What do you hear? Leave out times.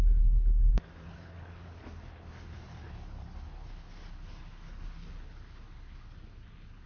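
Heavy, loud low rumble of a vehicle on the move.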